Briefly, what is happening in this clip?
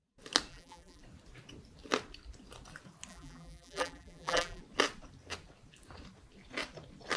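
Close-miked eating sounds.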